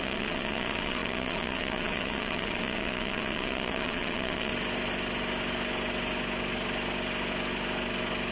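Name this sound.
film projector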